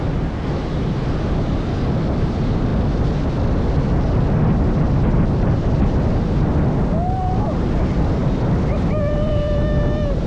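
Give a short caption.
Wind buffeting the microphone with a steady road rumble, as when moving fast along a street on skates.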